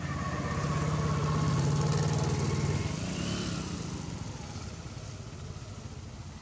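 A motor vehicle passing on the road: its engine hum grows louder over about two seconds, holds, then fades away.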